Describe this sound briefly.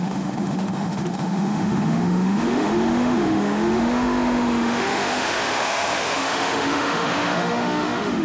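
Fox-body Ford Mustang's engine idling steadily.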